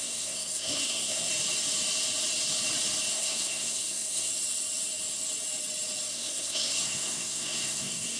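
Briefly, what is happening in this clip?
Sawmill band saw and its old stationary flywheel engine running, a loud, steady mechanical noise with a strong high hiss.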